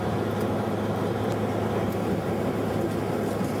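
Steady drone of a turboprop airliner heard from inside the cabin: an even, low propeller and engine hum over rushing air.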